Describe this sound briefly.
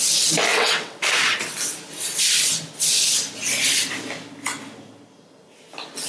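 A sheet of paper being folded and creased by hand on a tabletop.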